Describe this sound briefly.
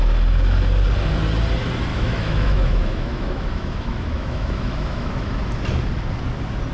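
Street traffic: a steady rumble of passing vehicles.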